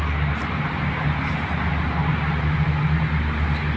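A steady low motor hum over an even outdoor background hiss.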